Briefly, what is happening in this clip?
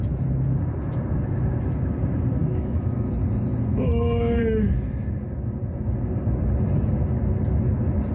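Steady low engine and road rumble from inside a moving vehicle on a motorway, with tyre noise and a faint steady engine hum.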